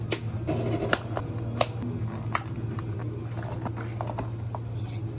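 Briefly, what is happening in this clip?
Drink making at a cafe counter over a steady low hum: scattered clinks and knocks.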